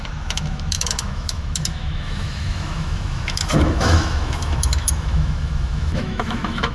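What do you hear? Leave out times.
Sharp metallic clicks and clinks of a ratchet and Allen key working the timing-belt tensioner on an Opel Z18XE 1.8 16V engine, coming in irregular clusters, over a steady low hum.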